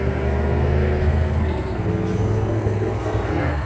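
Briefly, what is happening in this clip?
An engine running steadily, its pitch shifting slightly.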